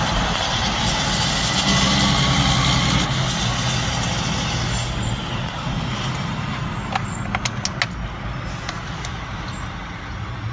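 Road traffic heard from inside a car in slow expressway traffic: a steady rumble of car and truck engines and tyres. It swells with a hissing rush about one to three seconds in, and there are a few sharp clicks about seven seconds in.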